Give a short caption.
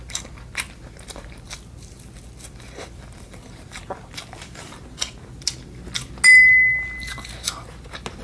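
A person chewing a meal of rice and kimchi stew, with scattered light clicks of a metal spoon against ceramic bowls.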